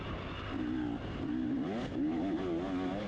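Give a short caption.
Dirt bike engine on an off-road trail, heard close from the rider's helmet, its revs rising and falling constantly with quick throttle changes.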